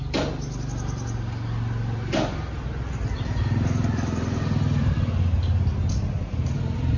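An engine running steadily with an even, low pulse, and two sharp clicks about half a second and two seconds in.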